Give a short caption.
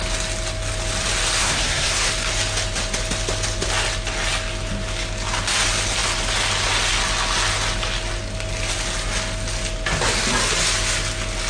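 Potting soil rustling and scraping as a houseplant is repotted, in uneven swells, with a few sharp knocks, two of them loud, from the pot or tools, over a faint steady hum.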